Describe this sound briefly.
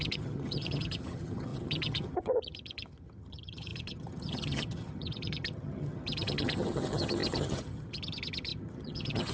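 Young chickens peeping.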